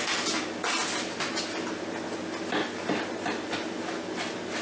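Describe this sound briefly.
A spoon scraping and knocking against the sides of a bowl while stirring a thick brown sugar, breadcrumb and butter filling: irregular short scrapes and taps.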